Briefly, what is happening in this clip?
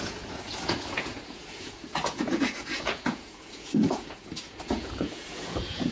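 Fresh pork being cut and handled on a wooden board: knife strokes through fat and skin, wet tearing as hands pull at the meat on the ribs, and irregular handling noises.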